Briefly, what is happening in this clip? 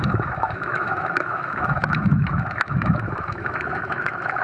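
Underwater sound picked up by a submerged camera.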